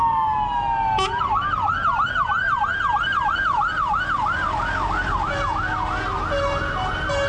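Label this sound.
siren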